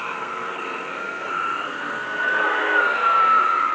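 A faint motor whine, rising slightly in pitch about one and a half to two and a half seconds in and then falling again.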